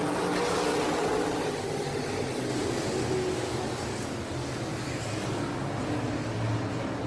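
Field of Super Stock dirt-track race cars' engines running around the oval, a loud steady drone from several cars at once.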